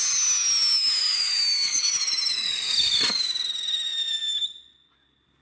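Vico Area 51 whistling flying spinner firework igniting with a sudden onset and giving one loud, high whistle that slides slowly down in pitch as it climbs, with a sharp crack about three seconds in. The whistle cuts off abruptly near four and a half seconds in.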